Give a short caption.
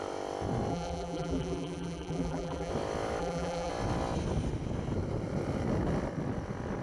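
Minibike engine heard from on board.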